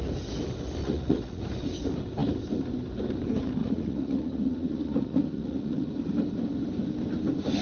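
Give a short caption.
A Nishitetsu Kaizuka Line train running, heard from inside the car: a steady low rumble of wheels on rail and running gear.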